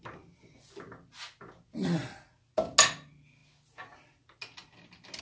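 Metallic clicks and clinks as a steel rod is repositioned in a lathe's three-jaw chuck and the chuck is loosened and retightened, with one sharp clink about three seconds in.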